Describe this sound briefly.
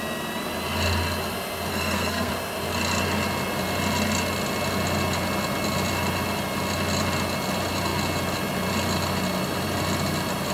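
Wood lathe running steadily with a motor whine while a paper towel is held against the spinning pen blank to apply a CA finish.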